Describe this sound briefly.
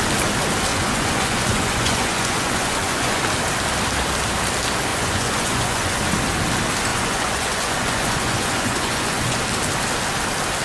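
Steady rain falling on hard ground, an even hiss with scattered drop ticks.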